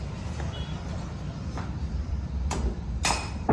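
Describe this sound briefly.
Hand hammer striking metal on a steel block: irregular blows, each with a short ringing metallic clink, over a steady low hum.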